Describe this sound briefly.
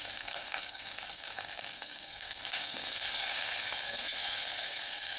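Chopped small onions, garlic cloves and fresh curry leaves sizzling in hot oil in a pot.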